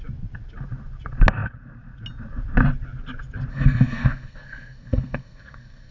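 Knocks and footsteps on a wooden plank floor, with one sharp loud click about one and a half seconds in and further thuds a little later, over a steady low background hum.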